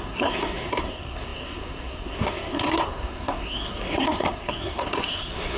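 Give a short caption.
Wet nylon carp weigh sling rustling and knocking as it is lifted with a carp inside for weighing on a dial scale.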